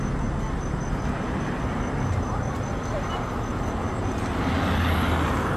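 Road traffic noise, with a vehicle passing that grows louder about four seconds in. Insects trill in a high, rapid pulse in the background.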